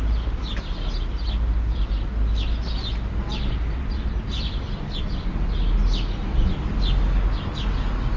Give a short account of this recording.
*Best listening experience on headphones. Engaging sound events within a clear acoustic space of the forecourt of the main station of Weimar. Radiogenic voices, movements, birds and people. Major city arrivals and transits take place here. Stereo field is vivid and easily distinguishable. Recording and monitoring gear: Zoom F4 Field Recorder, LOM MikroUsi Pro, Beyerdynamic DT 770 PRO/ DT 1990 PRO.